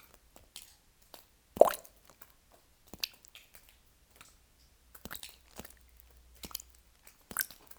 A simple sound of drops into an underground slate quarry, with a small sizzle sound when water reflux into calcite concretion.